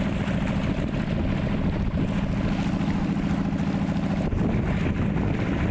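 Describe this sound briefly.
Small motorboat's engine running steadily as the boat moves over the water.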